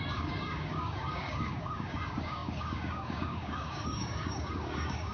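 Siren yelping: a fast up-and-down wailing tone repeating about four times a second, over a low steady rumble.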